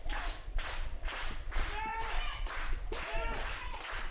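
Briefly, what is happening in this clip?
Wrestling match audio.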